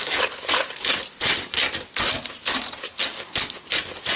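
Metal whisk beating butter, sugar and molasses in a plastic bowl, its wires clicking against the bowl's sides about three times a second.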